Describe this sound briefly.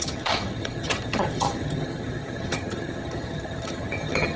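Scattered clicks and taps of hens' claws on a plastic milk crate as they shift their footing.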